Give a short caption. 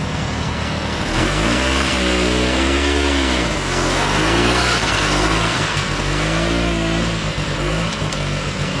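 Yamaha Bravo snowmobile's single-cylinder two-stroke engine running under way.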